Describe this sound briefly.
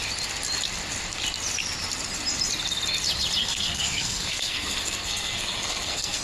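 Steady rain falling outside, with birds chirping in short trilled bouts now and then. A few drops tick sharply.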